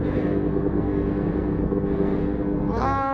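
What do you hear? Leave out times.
Snowmobile engine revving hard, its pitch climbing and wavering over a steady engine drone.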